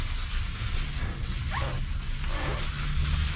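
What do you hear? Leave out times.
Thin plastic rain poncho, about as thick as a Ziploc bag, crinkling and rustling as it is pulled on over the head and shoulders, with a low steady rumble underneath.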